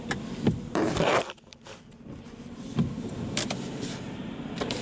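Handling noise inside a car cabin: scattered light clicks and knocks, with a brief rustle about a second in.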